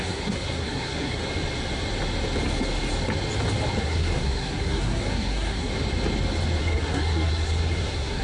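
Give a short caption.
Interior noise of a bus driving through town streets: the engine's low rumble swells and eases as it pulls away and slows, under a steady faint high whine.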